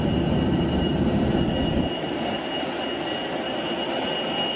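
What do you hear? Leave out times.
Airport apron noise.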